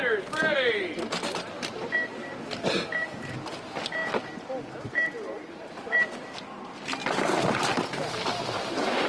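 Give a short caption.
Race start-gate countdown.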